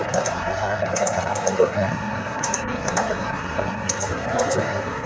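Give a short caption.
Computer mouse buttons clicking repeatedly, often in quick pairs, over a steady low background hum.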